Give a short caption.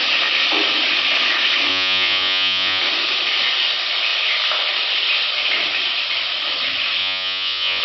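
Sliced onions frying in hot ghee.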